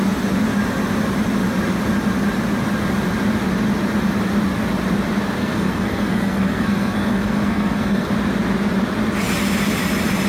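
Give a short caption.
Seoul Metro Line 1 resistance-control electric train standing at the platform.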